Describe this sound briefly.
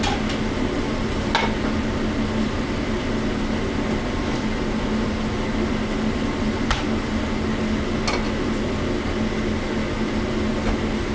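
Steady loud drone of a commercial kitchen exhaust hood fan, with a few light clicks of a spatula against a frying pan.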